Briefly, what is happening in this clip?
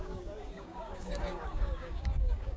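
Chatter of several people talking at once, overlapping voices with no single speaker.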